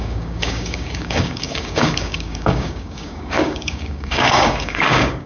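Footsteps crunching over loose rubble and broken plaster, irregular single steps with the two loudest crunches about four and five seconds in.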